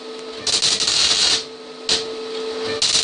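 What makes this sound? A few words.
welder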